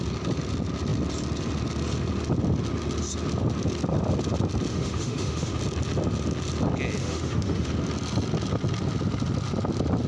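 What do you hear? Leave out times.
Motorcycle under way on a road: its engine running with steady road and wind noise.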